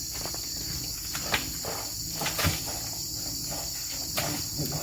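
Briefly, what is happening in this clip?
Scattered dull thuds and knocks as oil palm fruit bunches are speared with a pole and thrown onto a truck's bed, over a steady high insect chorus.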